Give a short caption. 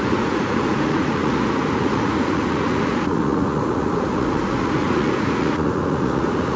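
A fast mountain river rushing steadily over rocks and boulders: an even wash of water noise.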